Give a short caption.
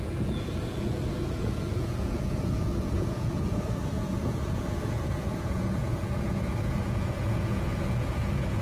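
A ferry's engine running: a steady low rumble with a constant hum.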